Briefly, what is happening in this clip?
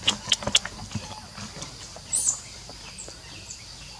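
Animal calls in the trees.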